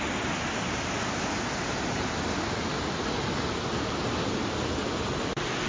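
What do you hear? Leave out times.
Steady rush of water pouring over small waterfalls and cascades on Multnomah Creek, a dense even hiss, loud and close. Its tone shifts abruptly several times, brighter or duller from one stretch of falling water to the next.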